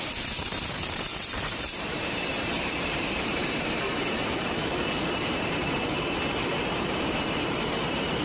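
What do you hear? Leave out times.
Handheld electric tile cutter with a diamond blade running and cutting through ceramic tile, a loud steady whine over gritty cutting noise. The sound changes abruptly several times as cuts start and stop.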